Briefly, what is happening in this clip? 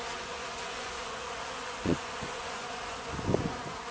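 Buckfast honeybees buzzing at a hive entrance: a steady hum of many bees flying in and out.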